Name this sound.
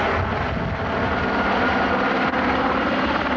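helicopter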